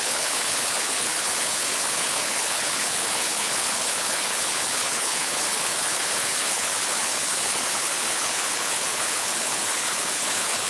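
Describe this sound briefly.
Spring-fed river water rushing over a low rocky cascade.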